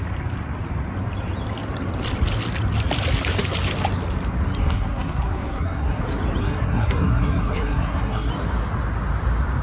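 Lake water lapping and trickling at a rocky shoreline, with wind rumbling on the microphone. A cluster of small clicks and splashes comes about one and a half to three and a half seconds in.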